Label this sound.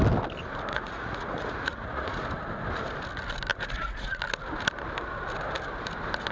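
model rocket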